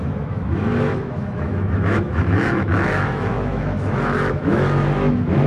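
Monster truck engine revving hard in repeated surges, its pitch rising and falling as the truck accelerates over the dirt and pops a wheelie.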